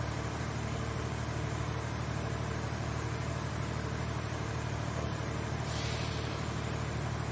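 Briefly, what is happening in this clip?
Hydraulic power unit of a scrap car baler running with a steady low hum as its grab crane is worked.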